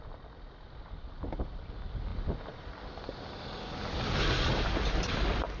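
Land Rover Defender driving over the microphone on a gravel track: engine rumble and tyres crunching on stones, swelling to the loudest point about four and a half seconds in as it passes overhead, then easing off. Wind buffets the microphone throughout.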